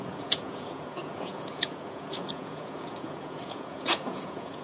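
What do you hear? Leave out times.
Close-up eating sounds: irregular sharp clicks and smacks of chewing, with fingers mixing rice and curry on a steel plate, over a faint steady hum.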